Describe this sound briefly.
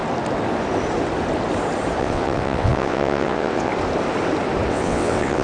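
Snowmelt-swollen river in spring flood rushing past the bank: a steady, even rush of water.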